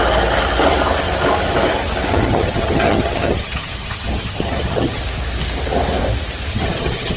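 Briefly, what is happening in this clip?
Freezing rain and sleet falling, a steady pattering hiss, with a few faint short knocks or scrapes here and there.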